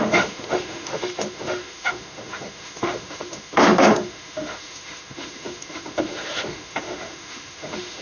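Wooden spatula stirring and scraping a thick onion-tomato masala around a nonstick frying pan, the masala sizzling, in irregular strokes. One stroke about three and a half seconds in is much louder than the rest.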